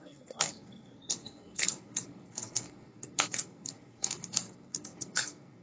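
A stickerless MF3RS 3x3 speedcube being turned fast: its plastic layers clack in quick clusters of turns separated by short pauses, the loudest clack right at the start.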